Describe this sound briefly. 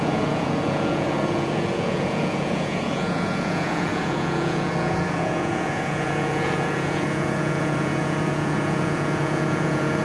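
Truck-mounted mobile crane's diesel engine running steadily.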